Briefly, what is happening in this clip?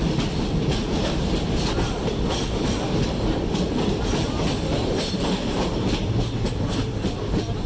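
Passenger train running on the track, heard from the open doorway of a coach: a steady loud rumble with wheels clattering over the rail joints, passing through a tunnel.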